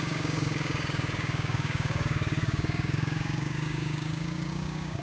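Small motorcycle engine running steadily as the bike pulls away at low speed, fading as it moves off near the end.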